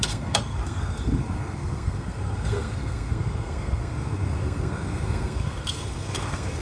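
Busy street background: a steady low traffic rumble with a murmur of voices, and a few sharp clinks shortly after the start and again near the end.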